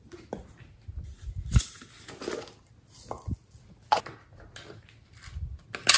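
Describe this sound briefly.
Small plastic containers handled close up.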